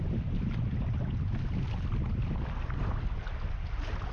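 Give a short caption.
Strong wind buffeting the microphone over water splashing and lapping around a kayak being paddled through choppy waves.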